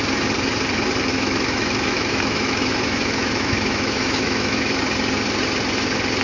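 An engine idling steadily: an even, unchanging hum with one constant low tone.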